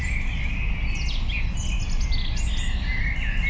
05:15 Berlin, Königsheide, Teich - pond ambience